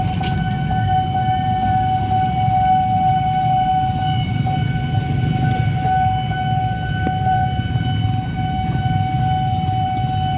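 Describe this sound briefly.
Railway level-crossing warning alarm sounding one steady high tone without a break, over the low rumble of road traffic.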